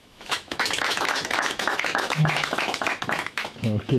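A small audience applauding, the clapping starting about a second in and dying away near the end.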